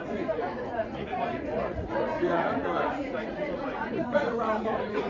Dean Street, Soho, London, Royaume-Uni - French House
Inside a pub (French House), a guy is asking me some change to eat, Zoom H6